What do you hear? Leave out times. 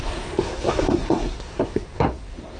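Hatchet chopping kindling on a wooden block: a dozen or so sharp, irregular knocks as the wood is split for lighting a stove.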